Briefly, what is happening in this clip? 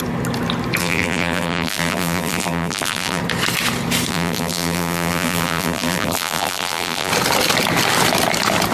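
Smoothie ingredients going into a plastic blender cup.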